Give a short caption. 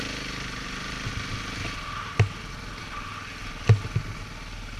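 Off-road vehicle engine running steadily while riding a rough dirt trail.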